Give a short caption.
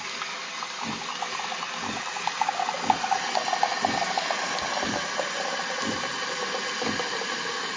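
Siemens EQ.6 plus s700 bean-to-cup coffee machine dispensing a milk coffee into a mug.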